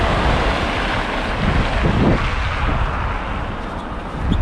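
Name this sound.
traffic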